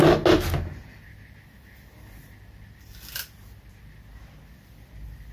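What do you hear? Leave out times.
Brief handling noises of hair styling.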